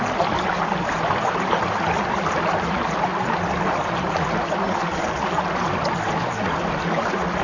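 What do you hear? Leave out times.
Steady running-water ambience like a flowing stream, even and unbroken, with low steady tones humming underneath.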